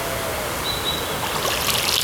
Skinny dip, Loch Awe, Scotland